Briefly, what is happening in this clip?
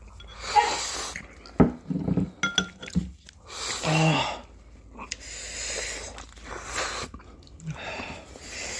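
Slurping and chewing of spicy instant ramen noodles, with repeated heavy breaths through the mouth against the chili burn.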